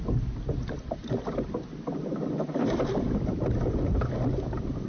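Wind buffeting the microphone and water slapping and sloshing against a sit-on-top kayak's hull as it rocks, with small knocks of gear; a louder rush of water about three seconds in.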